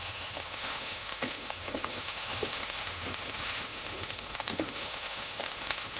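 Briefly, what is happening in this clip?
Ground ginger, garlic, cumin and dry-chilli paste sizzling and crackling in hot mustard oil with fried onions in a kadai.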